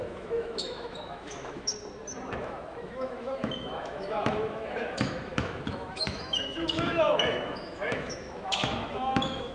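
Basketball bouncing on a hardwood gym floor, with short high sneaker squeaks and indistinct voices echoing in a large hall.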